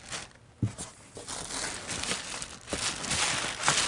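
Cardboard packing scraping and rustling as it is worked loose and pulled from inside a cardboard shipping box, with one sharp knock just under a second in and the scraping louder in the second half.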